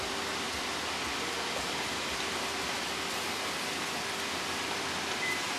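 Kitchen cooker hood extractor fan running, a steady rushing noise with a faint steady hum, while pans steam on the hob.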